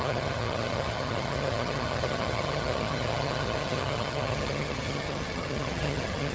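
River water rushing steadily over a low rocky weir, an even hiss with a low rumble under it. A few louder low bumps come near the end.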